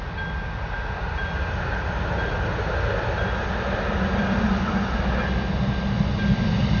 Level crossing bells and train, Údolní, Praha, Czechia - Level crossing bell and 2 trains
Trains stop at Braník Station 4 times per hour - not so often. But on every occasion they are accompanied by the level crossing bell ringing when the barriers descend to stop the traffic. They stop ringing immediately after the train has passed. Traffic starts again.
Praha, Česko, April 2022